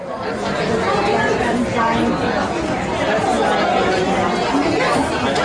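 Indistinct chatter of several people talking at once in a busy room, fading in just after the start and then running at a steady level.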